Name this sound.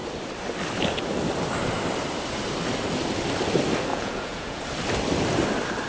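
wind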